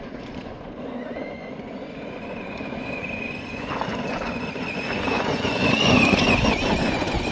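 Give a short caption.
Vintage Tamiya 1/10 RC monster truck with an 18-turn Speedworks 350 brushed electric motor, whining as it drives across gravel, with its tyres crunching and throwing stones.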